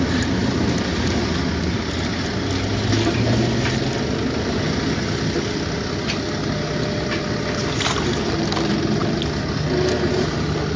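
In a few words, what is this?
boat engine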